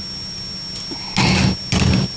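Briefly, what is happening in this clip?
Parchment paper being handled: a few brief rustles.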